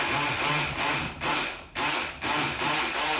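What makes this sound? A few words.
electric pick gun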